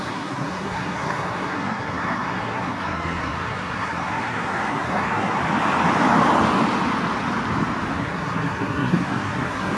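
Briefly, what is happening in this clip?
Steady road traffic.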